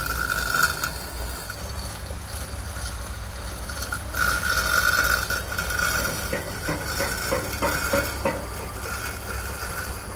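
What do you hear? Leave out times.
Battery-powered RoboUP robotic lawn mower running over the grass, its motor giving a steady whine.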